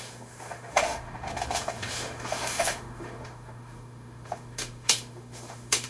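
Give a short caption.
Singer 7256 computerized sewing machine running its bobbin winder: a steady low motor hum, with scattered clicks and taps as the machine is handled.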